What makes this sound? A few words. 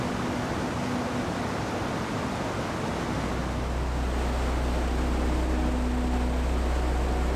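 creek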